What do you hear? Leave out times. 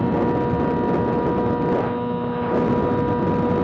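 Yamaha 20 hp outboard motor on a small racing boat running at full throttle with a steady high whine.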